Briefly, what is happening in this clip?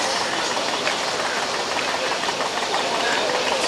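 Portable fire pump engine running steadily under a continuous noisy hiss.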